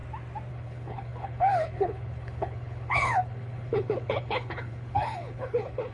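Girls giggling: short high-pitched squeals of stifled laughter that come and go in little bursts, over a steady low hum.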